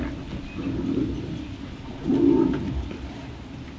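Low, throaty animal calls: one about a second in and a louder one about two and a half seconds in.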